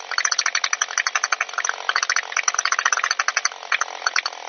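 Two-stroke engine of an Echo SRM string trimmer idling low with uneven, irregular firing. The idle speed screw has been backed off too far, and the idle is set too low to keep the engine running.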